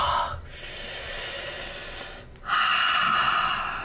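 A woman breathing deeply and forcefully through her open mouth, straining with fists clenched: a loud breath, a longer, softer one, then another loud breath near the end.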